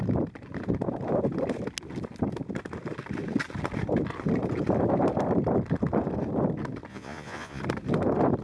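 Ice skates scraping over natural ice in rhythmic strides, a rough scrape with each push, with a few sharp clicks.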